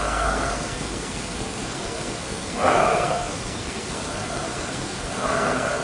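A man's slow, audible breathing, three breaths about two and a half seconds apart, the middle one the loudest, while he lies in a hypnotic trance.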